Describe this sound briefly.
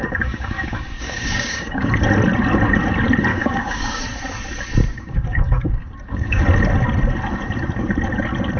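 Scuba regulator breathing heard underwater: three stretches of rushing, gurgling exhaled bubbles, with the hiss of an inhalation between them.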